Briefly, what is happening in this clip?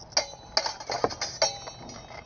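Steel longswords clashing in sparring.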